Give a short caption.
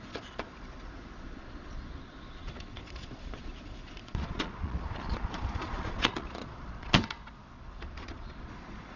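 Plastic front panel of a window air conditioner being handled and pressed back onto the unit: scattered plastic clicks and knocks.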